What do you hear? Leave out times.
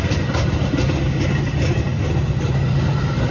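Metra commuter train passing close by: stainless bilevel passenger cars roll past with rapid wheel clicks over the rail joints, under the steady low drone of the diesel locomotive.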